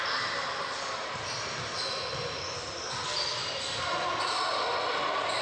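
Basketball bouncing on a hardwood gym court, with short high squeaks scattered throughout and a busy, echoing hall sound.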